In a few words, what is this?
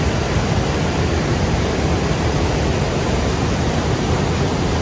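stream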